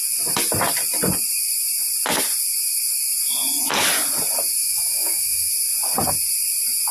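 Rainforest ambience: a steady high-pitched hiss, typical of tropical forest insects, broken by a handful of short knocks and rustles close by, the loudest about four seconds in.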